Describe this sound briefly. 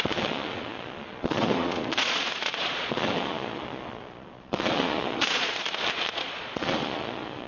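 Lidl 'Unforgettable' 56-shot fireworks battery firing.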